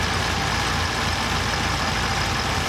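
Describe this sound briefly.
A car's V8 engine running steadily.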